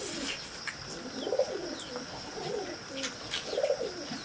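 A pigeon cooing repeatedly, low rising-and-falling calls every second or two, with a utensil clinking on a metal plate near the end.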